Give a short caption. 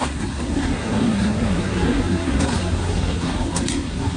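Rubber boots and gloved hands sloshing through shallow muddy floodwater, with scattered short splashes over a steady low hum.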